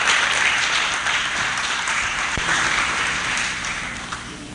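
Audience applauding, the clapping thinning out and dying away toward the end.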